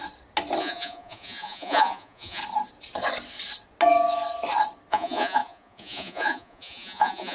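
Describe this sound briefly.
Tan sesame seeds being stirred in a dry cast-iron skillet with a wooden spatula while they toast over a medium flame.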